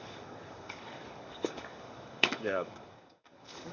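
A baseball smacking into a catcher's mitt with a sharp pop about two and a half seconds in, the loudest sound, preceded by a couple of fainter clicks. The sound cuts out briefly near the end.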